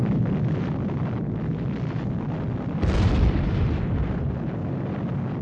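Long rolling rumble of a large explosion that begins suddenly and keeps going, swelling again about three seconds in.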